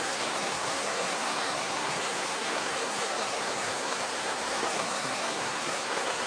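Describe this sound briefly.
Steady rushing of a mountain river's shallow current running over stones and gravel.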